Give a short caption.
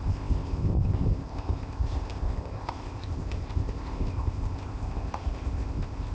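Wind buffeting a phone microphone over the rumble and rattle of a bicycle rolling over brick paving.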